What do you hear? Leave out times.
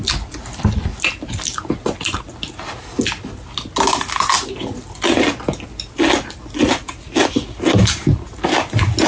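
Close-up chewing and biting of crunchy food, with irregular crisp crunches and soft mouth sounds that come in clusters.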